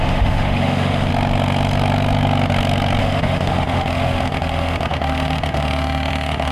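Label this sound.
tractor engine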